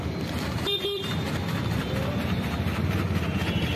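Street traffic running steadily, with a vehicle horn tooting briefly twice about a second in.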